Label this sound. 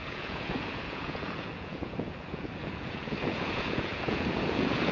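wind and waves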